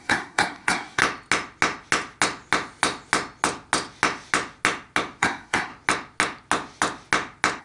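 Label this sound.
hammer on anvil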